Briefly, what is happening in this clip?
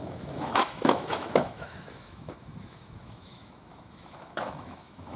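Skateboard wheels rolling on rough asphalt, growing louder as the board comes near.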